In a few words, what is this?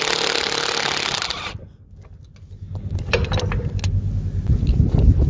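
impact wrench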